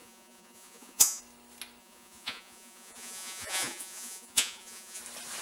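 Small steel parts clicking and scraping as a hardened drill bushing is fitted into a boring bar clamp on a lathe tool post: a few separate sharp metallic clicks and a brief scrape of metal sliding on metal.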